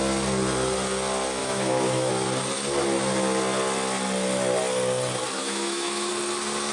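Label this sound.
motor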